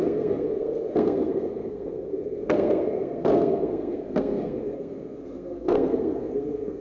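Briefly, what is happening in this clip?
Padel rally.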